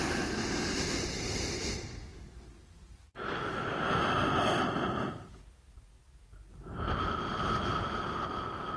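Breathing through the nose: three slow, airy breaths, each about two to three seconds long, with short pauses between them.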